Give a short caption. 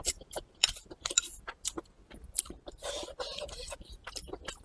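Close-miked chewing and mouth sounds of a person eating braised pork belly with preserved vegetables and rice.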